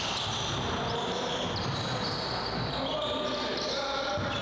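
Basketball dribbled on a hardwood gym floor, with people's voices in the background.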